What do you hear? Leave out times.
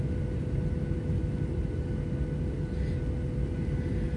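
Jet airliner cabin noise during the final approach to landing: a steady, dense rumble of engines and airflow, with a steady hum over it.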